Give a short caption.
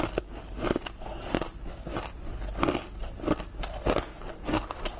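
Close-miked biting and chewing of a crunchy, purple granule-coated food.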